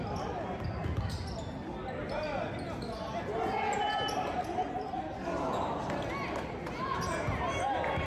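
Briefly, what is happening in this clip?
Basketball game in a gymnasium: a ball bouncing on the hardwood floor and players' footfalls amid the steady talk of spectators.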